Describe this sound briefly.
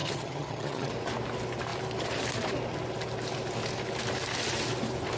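Kitchen towels being hand-scrubbed in a sink of sudsy bleach water by gloved hands: wet fabric rubbing, squishing and sloshing in irregular swells.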